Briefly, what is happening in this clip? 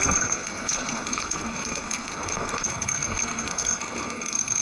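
Mountain bike rattling along a dirt singletrack.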